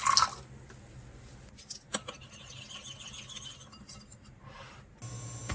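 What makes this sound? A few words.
frying pan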